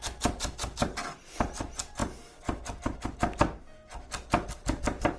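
Chef's knife rapidly chopping celery on a wooden cutting board: a quick, even run of knife strikes, about six a second, broken by a few brief pauses.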